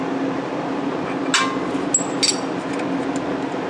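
Wrench on the rocker-arm set nut of a Honda HRS21 mower engine, giving a few light metallic clinks with a short ring near the middle as the lock nut is tightened after setting the exhaust valve clearance. A steady low hum runs underneath.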